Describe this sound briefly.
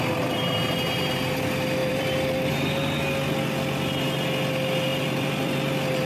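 JCB 3DX backhoe loader's diesel engine running steadily under work.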